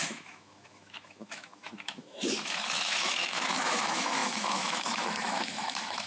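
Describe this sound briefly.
Model railway locomotive, a Class 33 diesel, running along the track.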